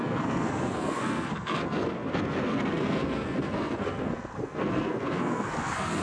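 Wind buffeting the camera microphone, a loud, uneven rushing noise, with road traffic passing.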